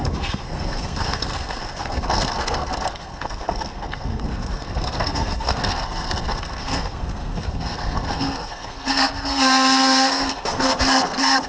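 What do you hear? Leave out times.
Mountain bike descending fast on a dirt forest trail: wind rushes over the microphone while the bike rattles and clatters over roots and bumps.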